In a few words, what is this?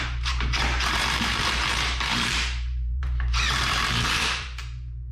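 cordless drill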